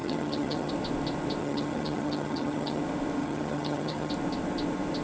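Rotary knob of a Hewlett Packard 33120A function generator ticking as it is turned step by step, runs of about four or five light ticks a second with a pause about two and a half seconds in. Under it, the steady running of the generator's and oscilloscope's cooling fans.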